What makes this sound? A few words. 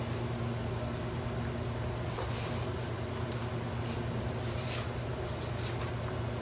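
desk handling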